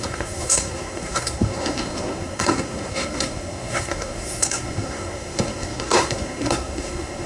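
Trading cards being handled and sorted by hand: scattered light clicks and taps as cards are flicked, slid and set down on a mat, the sharpest about five and a half seconds in.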